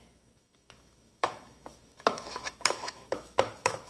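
A spatula scraping and knocking against the inside of a plastic food processor bowl while mixture is scooped out: irregular sharp knocks, two or three a second, starting about one and a half seconds in.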